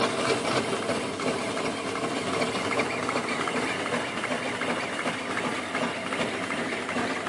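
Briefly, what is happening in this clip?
Home-built steam donkey's twin horizontal steam engines running on boiler steam, a steady fast chuffing with a hiss of steam. The throttle is open to draw steam off a boiler close to its 125 psi pop-off setting.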